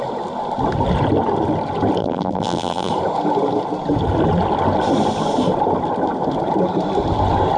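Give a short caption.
Scuba diver breathing through a regulator underwater.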